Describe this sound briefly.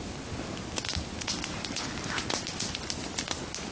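Small wood campfire crackling, with irregular sharp pops and snaps.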